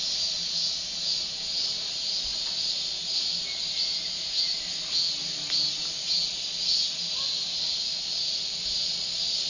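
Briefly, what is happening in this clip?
Forest insects chirring in a steady high-pitched chorus.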